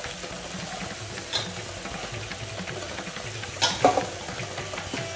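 Cabbage fried rice sizzling faintly in a pan on the stove as cooked basmati rice is added to it, with a few sharp knocks against the pan, the loudest about four seconds in.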